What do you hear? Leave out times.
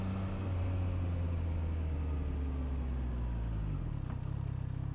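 Triumph Trident 660's inline three-cylinder engine heard from the rider's seat. Its pitch falls off and climbs again with the throttle, with several sudden pitch steps at gear changes as the bike slows for bends and pulls away.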